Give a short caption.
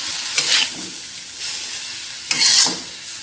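Metal spatula stirring and tossing stir-fried cassava leaves in a wok, with a few louder scrapes against the pan.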